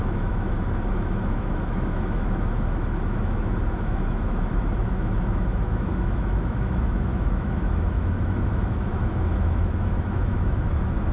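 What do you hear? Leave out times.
Steady road noise of a car being driven: a continuous low rumble of tyres and engine with no sudden events.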